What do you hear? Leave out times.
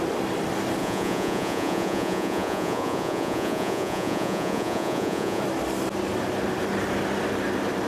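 Steady mechanical drone of a fish-processing line: the whole-fish grader's conveyor and drive motors running, with a constant low hum.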